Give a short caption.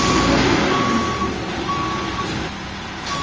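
Mack MR front-load garbage truck reversing: its back-up alarm beeps steadily over the diesel engine's low running rumble. Several sharp bursts of air from the air brakes cut in.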